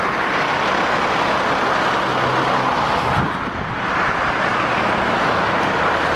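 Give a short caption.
Tour coach idling close by.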